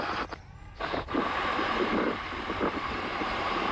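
Remote-control toy excavator and dump truck working: small electric motors whirring steadily, with a brief drop-out about half a second in.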